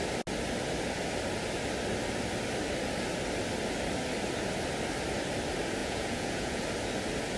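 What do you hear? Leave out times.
Steady, unchanging white-noise-style hiss of a sleep noise track.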